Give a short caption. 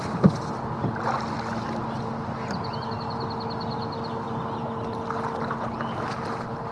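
Kayak paddle strokes splashing and water sloshing around a Tucktec folding kayak's hull as it is paddled off through shallow water.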